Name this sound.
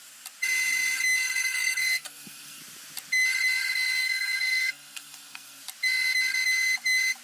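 hard drive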